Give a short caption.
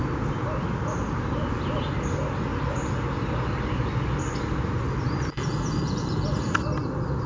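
Spring songbird chorus, with Yellow-rumped Warbler, Northern Cardinal, Red-eyed Vireo and Carolina Wren among the singers.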